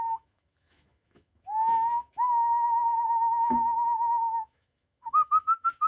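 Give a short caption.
A person whistling: two long, steady notes with a slight waver.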